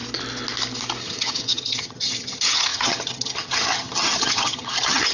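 Foil wrapper of a 2015-16 O-Pee-Chee hockey card pack crinkling and tearing as it is torn open by hand, in irregular crackles, loudest about halfway through and near the end.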